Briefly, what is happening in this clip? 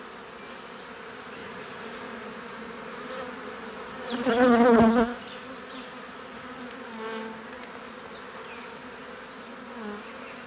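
Honeybees humming steadily from an opened hive as comb frames are lifted.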